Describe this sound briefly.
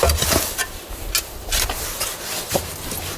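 A short-handled spade digging into soil: irregular scrapes and gritty knocks as the blade cuts in and lifts earth.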